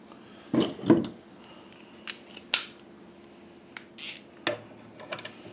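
Scattered sharp metallic clinks and taps from a nut, washer and small wrench being handled as a new nut is started by hand on an electric cooling-fan motor shaft.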